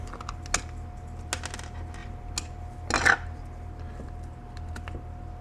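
Scattered light clicks of hard plastic as the handle halves of a Boss snowplow handheld controller are squeezed apart and handled on a table. The loudest sound is a short scrape about three seconds in, over a faint steady hum.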